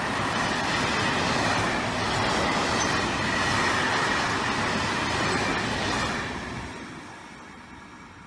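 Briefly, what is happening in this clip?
Freight train horn.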